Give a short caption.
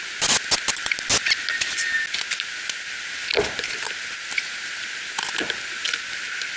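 A valve being lapped into its seat in a BSA A70L cylinder head with fine grinding paste: the lapping stick is worked back and forth, giving several short gritty scraping bursts, with scattered clicks and taps of metal parts between them.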